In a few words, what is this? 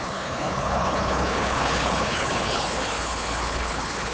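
road traffic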